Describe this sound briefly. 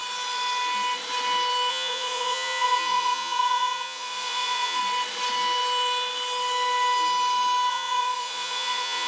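Electric wood router running with a steady high whine, cutting wood with a rough rasping noise that swells and eases as it is fed around the edge of a guitar body.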